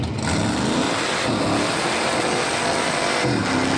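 Chrysler 440 big-block V8 in a PT Cruiser drag car revving hard through a burnout, the engine note rising and falling over the rush of the rear tyre spinning on the pavement.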